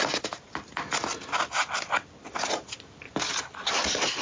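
Fingers scraping and prying at a cardboard watch box and its foam-lined inner lid: a string of faint, irregular scratches, clicks and rubs.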